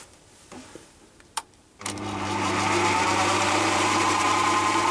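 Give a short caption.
A sharp click.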